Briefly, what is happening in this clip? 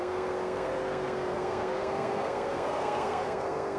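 Dodge Dakota pickup being driven, heard from under the body at the front wheel.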